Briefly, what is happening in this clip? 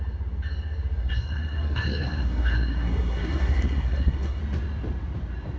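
MBTA commuter rail diesel locomotive passing close by.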